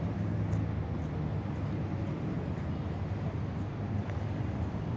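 A vehicle engine's steady low hum over outdoor street noise, fading after about two seconds.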